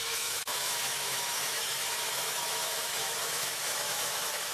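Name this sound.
angle grinder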